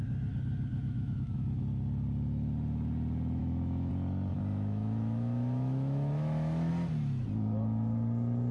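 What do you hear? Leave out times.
Air-cooled VW flat-four engine heard from inside the cabin while driving.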